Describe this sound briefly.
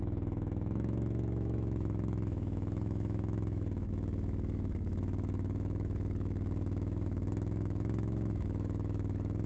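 ATV engines running under way.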